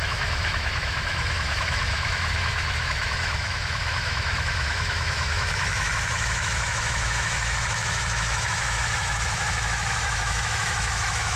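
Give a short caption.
Boeing Stearman PT-13D Kaydet's nine-cylinder Lycoming R-680 radial engine running steadily at low taxiing power as the biplane rolls past.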